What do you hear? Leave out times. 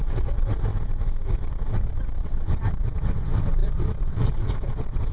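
A bus engine and road noise, heard from inside the passenger cabin as a steady low drone.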